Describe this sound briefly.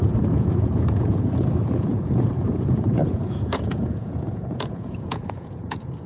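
Car cabin road noise.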